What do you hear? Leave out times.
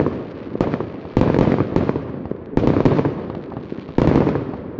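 Professional display fireworks.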